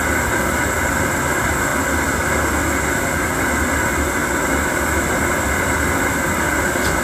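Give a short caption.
Steady roar of a propane camp-stove burner running under a pan of simmering soup.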